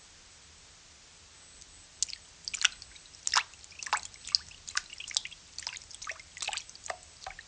Sound effects > Human sounds and actions
Sound of splashing of water in a full sink basin.
Wet, Water, Splashing, Liquid, Sink, Splash